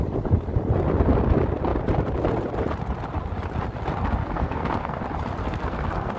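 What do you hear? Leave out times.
Passenger train running along the line: a steady rumble and rush of wheel and wind noise from aboard the coach, with wind buffeting the microphone.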